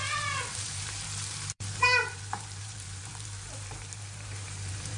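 Sliced onions and peppers sizzling as they fry in a pan, with a cat meowing twice: once at the start and louder about two seconds in.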